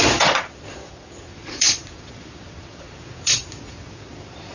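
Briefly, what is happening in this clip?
Steel bonsai shears snipping the twigs of a field elm bonsai.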